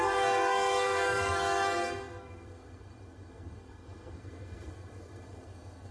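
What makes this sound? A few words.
train horn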